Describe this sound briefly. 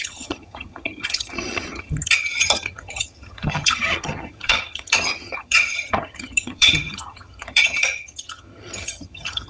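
Metal knife and fork clinking and scraping on a ceramic plate in many irregular strokes as food is cut, picked up close by a clip-on microphone, with quieter chewing between.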